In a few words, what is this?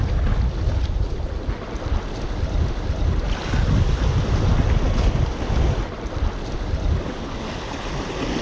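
wind and waves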